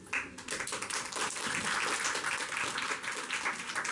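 Audience applauding. The clapping breaks out suddenly just after the start and thins out near the end.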